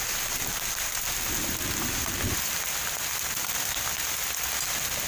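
Small wood fire crackling under a wok of simmering fish broth: a steady hiss with scattered sharp pops.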